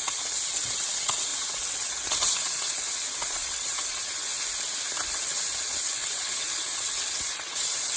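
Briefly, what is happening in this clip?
Onions frying in olive oil in a skillet, sizzling steadily as crumbled silken extra firm tofu is dropped in by hand.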